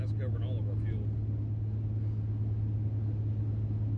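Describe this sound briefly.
Steady low engine and road drone inside the cab of a 2001 Dodge pickup cruising down the road, holding even throughout, with faint talking coming and going over it.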